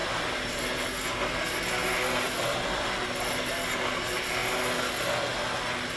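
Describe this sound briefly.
Machine tool cutting metal, running steadily throughout.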